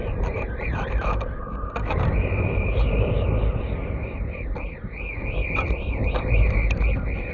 A Kite String in Golden Valley, Malvern, Worcestershire, UK - Flying a Kite
A mono recording made with a cheap contact mic atached to the kite string on a blustery day.
West Midlands, England, United Kingdom, 13 March 2021